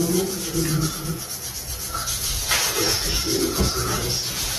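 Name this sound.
rubbing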